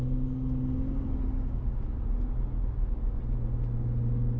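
Single-turbo Audi 3.0T V6 engine running at a steady, light-throttle cruise, heard from inside the cabin as a constant low drone with road noise underneath.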